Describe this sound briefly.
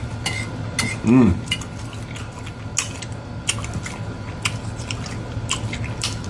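Close-miked eating: a fork clicking against a plate and teeth, with mouth chewing and lip-smacking clicks throughout.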